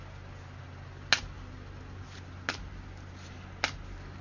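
A steady low hum with three sharp, light taps about a second apart and a few fainter ticks between them.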